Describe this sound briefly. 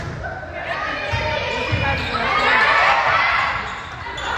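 Volleyball rally in a gymnasium.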